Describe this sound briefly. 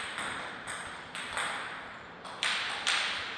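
Table tennis ball clicking back and forth off the rackets and the table in a series of rallies, with short pauses between points. Each sharp hit echoes briefly, as in a large hall.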